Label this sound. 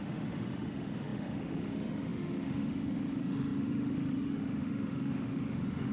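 race car engine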